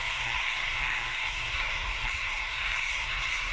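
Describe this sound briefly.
Small electric pet clipper running with a steady high-pitched hum as it trims the fur on a dog's paw pads.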